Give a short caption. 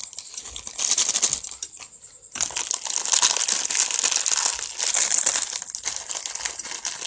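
Crinkling, rustling noise made of dense fine crackles.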